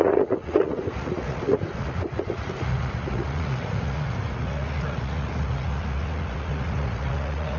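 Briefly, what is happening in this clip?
Evinrude outboard motor driving a boat along, a steady low drone under wind buffeting the microphone.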